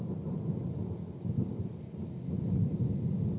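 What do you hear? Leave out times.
Thunder rumbling loudly in several rolling surges, deep and low.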